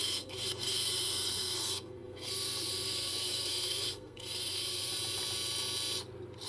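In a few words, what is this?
servo motor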